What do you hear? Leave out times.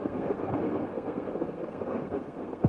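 Gunfire on an early-1930s film soundtrack: a few sharp single shots.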